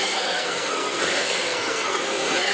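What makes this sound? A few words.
air blower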